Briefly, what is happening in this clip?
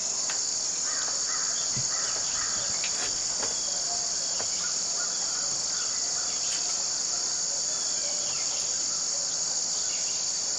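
Steady, high-pitched insect chorus droning without a break, with a few faint scattered clicks.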